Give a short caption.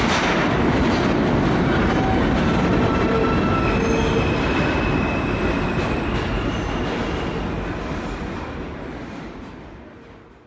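New York City subway train of R160-type cars pulling out of an underground station, with a steady rumble and repeated sharp wheel clicks over the rail joints.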